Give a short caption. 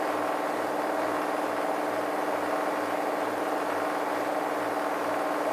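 Bosch washing machine running its rinse-only programme.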